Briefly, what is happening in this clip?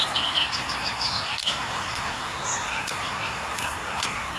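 Songbirds chirping over steady outdoor background noise, broken by a few sharp knocks.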